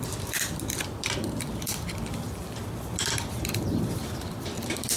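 Scattered metallic clicks and taps of a screwdriver and hands working the oil injection pump loose from a 1983 Yamaha PW50's engine case, the sharpest click about five seconds in.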